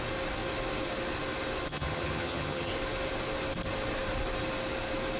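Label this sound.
computer mouse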